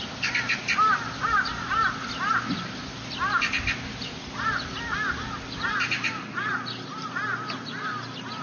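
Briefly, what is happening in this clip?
Birds calling outdoors.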